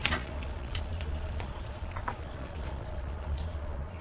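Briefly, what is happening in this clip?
Metal grill tongs clicking against the grill and the serving tray several times as burgers are handled.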